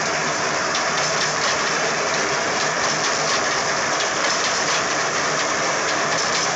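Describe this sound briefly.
Tractor-mounted reaper binder cutting and binding wheat: the tractor engine runs steadily under a rapid clatter from the cutter bar and binding mechanism. The sound grows a little louder as the machine comes closer.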